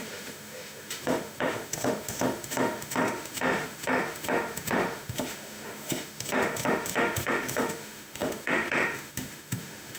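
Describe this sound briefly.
Chef's knife finely chopping red bell pepper on a wooden cutting board.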